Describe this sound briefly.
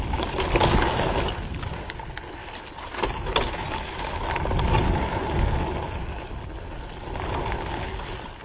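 Mountain bike ridden along dirt singletrack.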